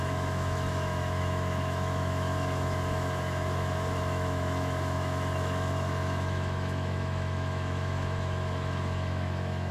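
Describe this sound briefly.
A boat's motor running steadily at a constant pitch as the boat travels across the water.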